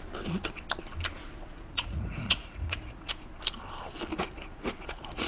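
Close-miked chewing and biting into pieces of swimming crab in its shell, with sharp, irregular cracks and clicks about one or two a second.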